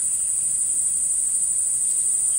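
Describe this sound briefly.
Steady, high-pitched insect buzz from a chorus of insects in the swamp grass, with a few faint clicks now and then.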